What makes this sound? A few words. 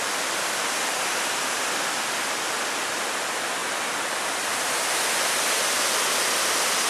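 weir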